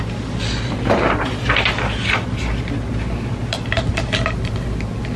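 Thin plastic screen-protector film being handled and peeled over a tablet's glass: crinkling and rustling of the film, with a sharp click at the start and a quick run of small clicks and taps a little past the middle.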